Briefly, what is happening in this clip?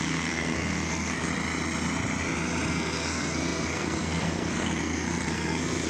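Air ambulance helicopter running on the ground with its rotors turning: a loud, steady mix of engine whine and rotor noise.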